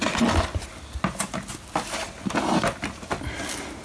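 Cardboard box and plastic blister packaging of a toy being handled and opened: a few light, scattered clicks and faint rustles.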